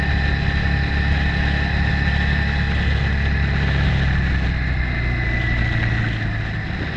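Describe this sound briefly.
Motorcycle engine running while riding at low speed, with a steady high whine alongside.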